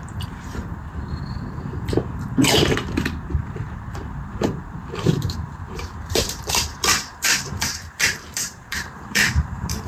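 Crisp pani puri shells crunching as they are bitten and chewed: one loud crunch about two and a half seconds in, then a quick run of crisp crunches, about three a second, a little past the middle.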